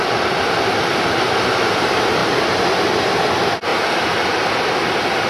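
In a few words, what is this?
ocean surf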